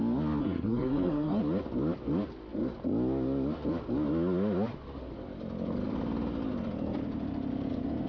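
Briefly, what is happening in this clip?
Dirt bike engine revving hard in repeated throttle bursts, its pitch climbing and falling with each one.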